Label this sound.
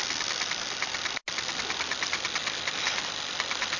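sea ice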